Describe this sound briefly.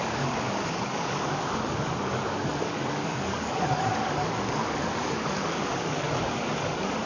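Steady rushing of a rocky mountain stream, with no change in level.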